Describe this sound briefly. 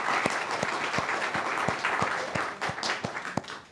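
Audience applauding, with distinct single claps close by.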